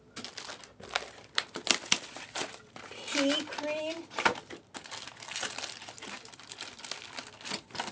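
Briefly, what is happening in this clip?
Foil Panini Select trading-card pack wrappers crinkling and tearing as packs are opened by hand, in a dense run of sharp crackles with a few brief pauses.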